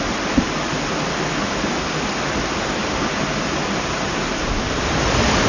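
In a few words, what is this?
noise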